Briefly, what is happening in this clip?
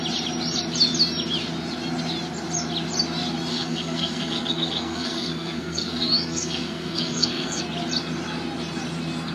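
A flock of zebra finches chirping and calling together, a dense run of short, high, nasal calls that keeps up without pause, over a steady low hum.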